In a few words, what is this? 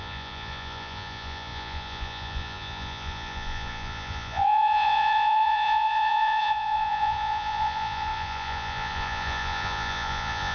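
steam whistle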